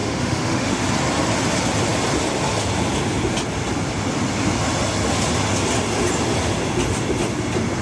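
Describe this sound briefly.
A train passing close by on the rails.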